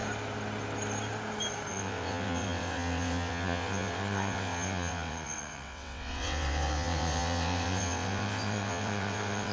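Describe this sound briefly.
Caterpillar D6R XL bulldozer's diesel engine running hard at work.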